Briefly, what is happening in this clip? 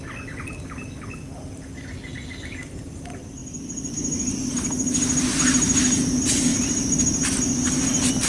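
Outdoor ambience.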